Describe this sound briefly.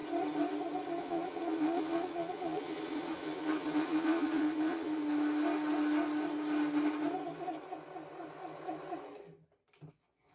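Small benchtop metal lathe running with its three-jaw chuck spinning, the motor and gearing whirring.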